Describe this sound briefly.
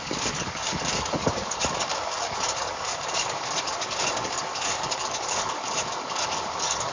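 A 1960 Ford truck's carbureted engine idling steadily, heard close up in the open engine bay.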